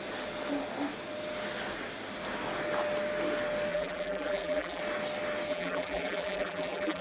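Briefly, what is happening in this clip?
INGCO 2000 W multi-cyclone canister vacuum cleaner running steadily at full suction. The motor holds one steady whine over the rush of air through the nozzle.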